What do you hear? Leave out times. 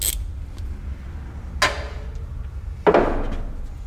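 Ratchet wrench with a 10 mm socket clicking in quick runs as it backs off the valve cover nuts on a small diesel engine.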